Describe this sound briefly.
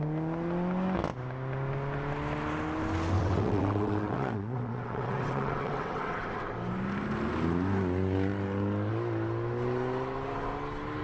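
Hot hatchbacks accelerating hard one after another, each engine revving up through the gears in rising sweeps that step down at every gear change.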